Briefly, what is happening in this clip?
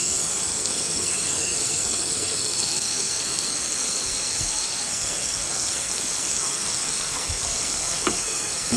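Forest ambience: insects keeping up a steady high-pitched drone, with a few faint clicks scattered through it.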